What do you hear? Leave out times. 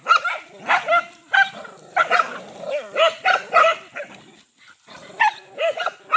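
Several dogs barking rapidly and almost without let-up, the barks overlapping, as they mob and bite at a python they have cornered.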